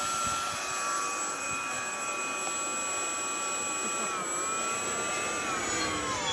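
120mm electric ducted fan of a model jet whining in flight: a steady high whine whose pitch steps down about four seconds in and falls further near the end.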